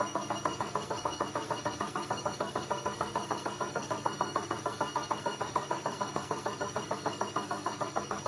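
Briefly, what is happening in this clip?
Haier 7.5 kg front-loading washing machine spinning its drum in the final spin of a wool cycle.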